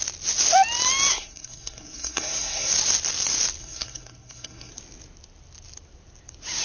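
Rustling and handling noises, with a short high-pitched rising squeal about a second in.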